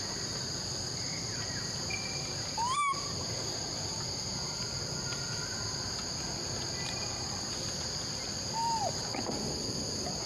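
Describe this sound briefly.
Steady high-pitched insect chorus, with a few short rising chirps scattered through it.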